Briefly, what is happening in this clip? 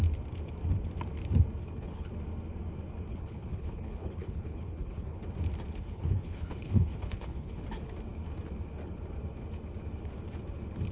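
Wind rumbling across the microphone.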